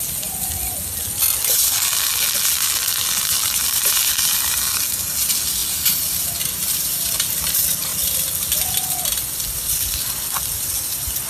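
Onion and tomato slices sizzling on a hot metal sheet over campfire embers: a steady hiss with small crackles, growing louder about one and a half seconds in.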